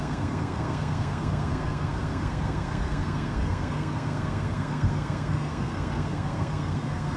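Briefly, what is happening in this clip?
Steady low mechanical hum.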